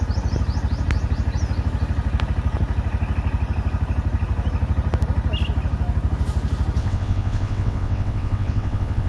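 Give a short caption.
A small vehicle engine idling, a steady rapid low putter with no change in speed.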